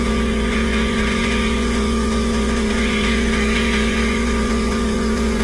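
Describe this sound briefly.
Airbrush spraying paint.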